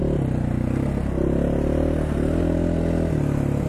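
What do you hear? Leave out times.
Dirt bike engine running as the bike is ridden along a rough dirt road.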